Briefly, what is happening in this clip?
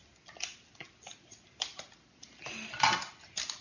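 Scissors snipping and a plastic toy wrapper crinkling as a cake-pop toy package is cut open, in irregular short clicks and snips.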